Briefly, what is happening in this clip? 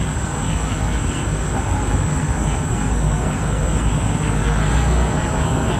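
Outdoor morning ambience: small birds give short chirping trills now and then over a faint steady insect drone and a low background hum.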